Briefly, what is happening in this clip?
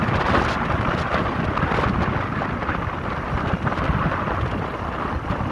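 Wind rushing over the microphone with the steady road noise of a moving vehicle.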